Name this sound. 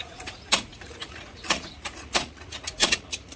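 hand tools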